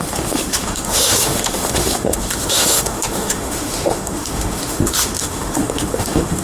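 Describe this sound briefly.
Close-up eating by hand: chewing and lip smacks, wet squishing of fingers working rice and curry, and many small sharp clicks.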